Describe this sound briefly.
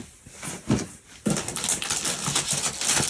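Rustling, light taps and clicks of plastic-sleeved rubber stamp packs being handled and picked up, as short scattered sounds with brief quiet gaps.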